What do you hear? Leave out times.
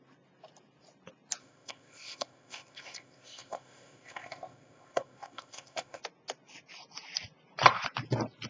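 Paper and chipboard being handled: scattered crisp rustles and small clicks as stiff strips are shifted and lined up.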